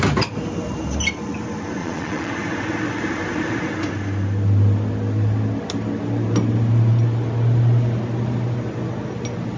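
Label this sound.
lathe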